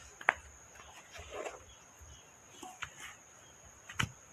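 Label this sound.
digging bar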